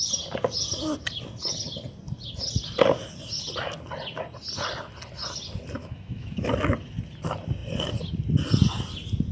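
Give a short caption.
A dog eating chunks of bread from a plastic bowl, with irregular chewing clicks and smacks. Small birds chirp rapidly and steadily in the background.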